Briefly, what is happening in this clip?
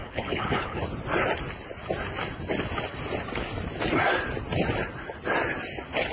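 Indistinct, low voices in short scattered bursts.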